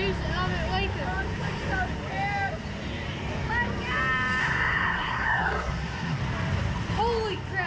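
Wordless voices over a steady low rumble. About four seconds in, one long held vocal call sounds for roughly two seconds, then falls in pitch as it trails off.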